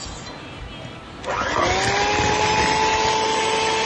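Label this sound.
hand mixer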